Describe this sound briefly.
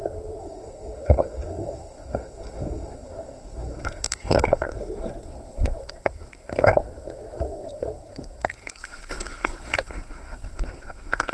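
Muffled underwater noise picked up by a camera held in the water, with irregular knocks and clicks.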